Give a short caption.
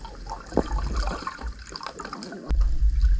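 Water sounds picked up by a camera underwater: faint crackling, ticking and bubbling over a low wash.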